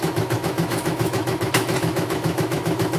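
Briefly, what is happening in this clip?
CNY E960 computerized embroidery machine stitching a design: the needle runs in a fast, steady rhythm while the embroidery hoop shifts the fabric, with a few sharp clicks along the way.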